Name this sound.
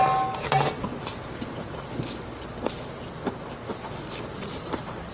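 fork and bowl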